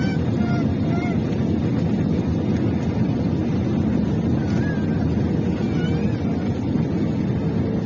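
Airliner cabin noise during the landing roll: a loud, steady rumble of the engines and the wheels on the runway, with a faint steady whine coming in about two-thirds of the way through.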